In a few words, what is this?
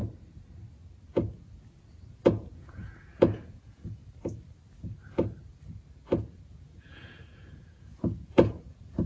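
universal joint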